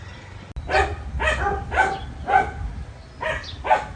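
A dog barking, a string of short barks about two a second, starting about a second in.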